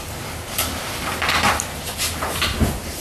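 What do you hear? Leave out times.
Soft rustles and small knocks of a large picture book being handled and turned around.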